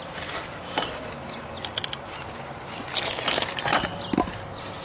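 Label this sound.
log splitter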